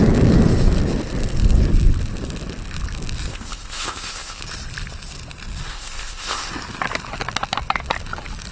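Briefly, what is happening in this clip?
Food sizzling in a frying pan on a small folding camp stove.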